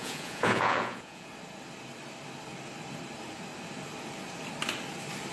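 Steady kitchen hum and hiss, with one short loud clatter just under a second in and a faint click near the end.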